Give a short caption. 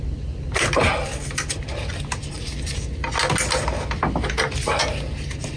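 Irregular metallic clicks, taps and short rattles of a hand tool working on an oil burner's fittings, in scattered clusters, over a low steady hum.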